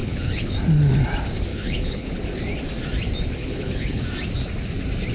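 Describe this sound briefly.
Outdoor ambience of insects.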